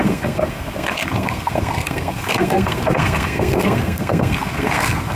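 Small wooden outrigger canoe rocking at sea: water lapping against the hull, with scattered light knocks and clicks.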